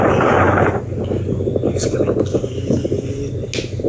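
A man talking, loudest in the first second and fainter after, over a steady low hum, with one sharp click near the end.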